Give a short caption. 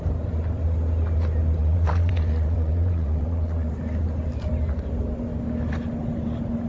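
Steady low rumble of highway traffic going by.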